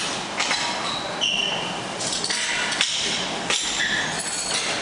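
Metal clinks and knocks of gym weights, several sharp strikes with short ringing pings, over a steady rushing background noise.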